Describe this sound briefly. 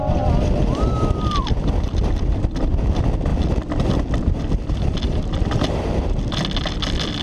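Mack Rides launched roller coaster train running at speed through its inversions: a steady rushing roar of wind on the open camera mixed with the wheels rumbling and clattering on the steel track.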